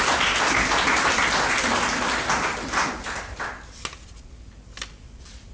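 Audience applauding, dying away about three and a half seconds in, followed by a couple of single sharp clicks.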